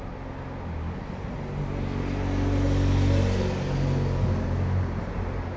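A motor vehicle passing by, its low engine hum growing to a peak about three seconds in and then fading away.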